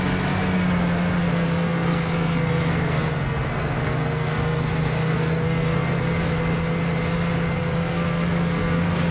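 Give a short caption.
1979 Scorpion Whip snowmobile's Cuyuna 440 two-stroke twin engine running under way.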